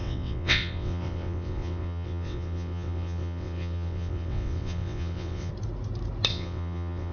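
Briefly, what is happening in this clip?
Stainless steel shaving cup, bowl and brush knocking and clinking during shaving-foam preparation: a few sharp metallic clinks.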